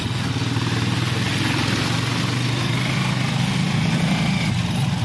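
Small motorcycle engine of a passenger tricycle running steadily under way, heard from inside the covered passenger cab.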